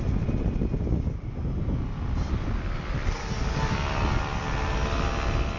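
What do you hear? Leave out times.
Motorcycle engine running under way, with heavy wind rumble on the microphone.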